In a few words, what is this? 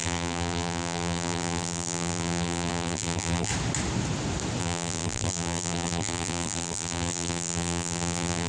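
tongue clicks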